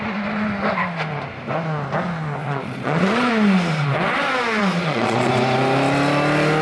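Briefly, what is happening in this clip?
Lada VFTS rally car's engine revving hard, its pitch dropping and climbing again and again as it brakes, changes gear and accelerates through tight corners, with some tyre squeal.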